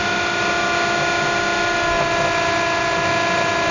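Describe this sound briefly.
Electric forklift's hydraulic pump motor whining steadily while the carton clamp arms close.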